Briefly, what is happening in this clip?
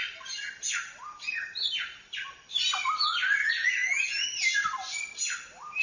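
Golden whistler (samyong) singing in rapid bursts of varied chirps, trills and sharp whistled notes, with a few falling slurred whistles.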